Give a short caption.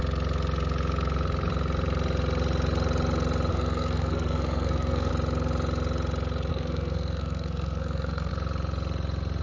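Yanmar YDG600VST-5E soundproofed diesel generator running steadily, driven by its single-cylinder Yanmar L100V air-cooled diesel engine.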